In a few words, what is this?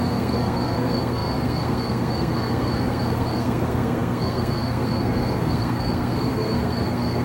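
cricket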